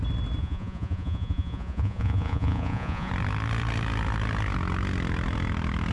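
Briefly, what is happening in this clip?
ATV (quad bike) engine running close by, a steady low drone. Higher, louder spells of noise come and go over it.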